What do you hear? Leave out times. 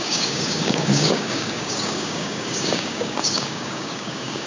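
Outdoor ambience with small birds chirping faintly and a few sharp handling clicks and rustles.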